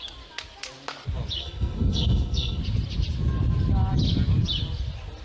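A small bird repeating short, falling chirps about twice a second. A few sharp clicks come in the first second, and a low rumbling noise starts about one and a half seconds in, fading near the end.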